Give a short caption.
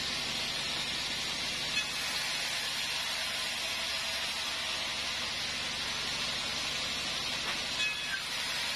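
Band sawmill running steadily as its blade rips Wadang wood beams: an even hiss of cutting over a low steady hum.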